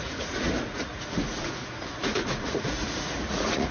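Large cardboard guitar box being handled: scattered rustles and scrapes with a few light knocks, the clearest just past two seconds in and near the end.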